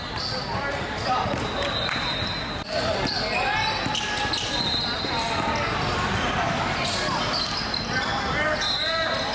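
Basketball game sounds in a large gym: a ball being dribbled on the hardwood court, with short high sneaker squeaks and indistinct voices of players and spectators echoing in the hall.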